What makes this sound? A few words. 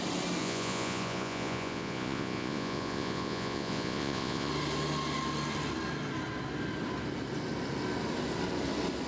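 tractor engine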